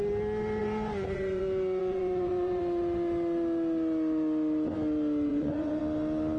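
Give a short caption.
Yamaha YZF-R6 inline-four with a LeoVince SBK full-system exhaust, ridden hard on track and held high in the revs.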